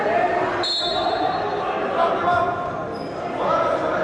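Shouting voices of coaches and spectators echoing in a large sports hall, with one short referee's whistle blast about a second in that restarts the wrestling bout.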